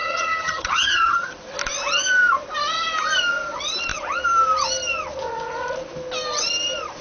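Young kitten mewing over and over, short high-pitched arching mews about two a second.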